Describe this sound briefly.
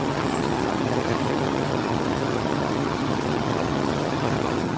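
Electric piston air pump running with a steady mechanical hum, pumping air through a hose under a raw duck's skin to puff it away from the meat.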